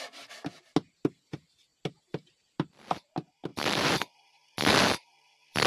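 Handsaw cutting a wooden log in quick strokes, thinning to a few scattered strokes. Then a bench grinder sharpens the teeth of a sawmill band-saw blade in three short grinding passes about a second apart, with the grinder's faint steady whine between them.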